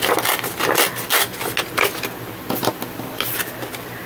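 Printed paper being torn and handled by hand: a run of short, irregular rips and crinkles over roughly the first two seconds, then a few faint rustles.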